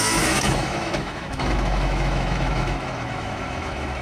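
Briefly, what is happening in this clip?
A Nissan S13's swapped 1JZ inline-six heard from inside the cabin, accelerating hard in several pulls.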